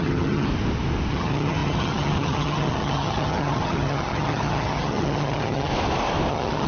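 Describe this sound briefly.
Sea waves washing onto a sandy shore in surging swells, under a heavy rumble of wind buffeting the microphone.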